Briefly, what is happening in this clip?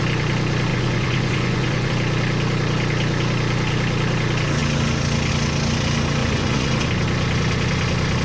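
Kubota compact tractor's diesel engine running steadily, its note shifting a few times while the hydraulics swing the front snow plow blade from side to side.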